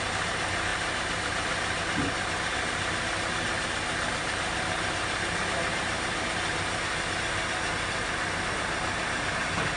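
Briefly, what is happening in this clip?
Band sawmill running steadily while a teak log is fed through the blade.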